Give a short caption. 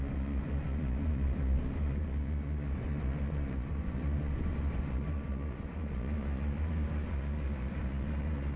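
Scania CN230UB single-deck bus heard from inside the saloon, its diesel engine droning loudly with road noise.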